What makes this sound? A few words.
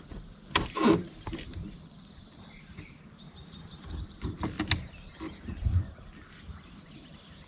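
water splash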